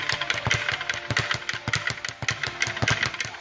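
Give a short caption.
Speed bag being punched and rattling against its rebound platform.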